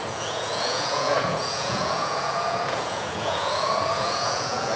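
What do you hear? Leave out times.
Several 1/10-scale electric RC race cars whining as they accelerate and brake around the track, their motor pitch sweeping up and down again and again as the cars pass through corners and down the straights.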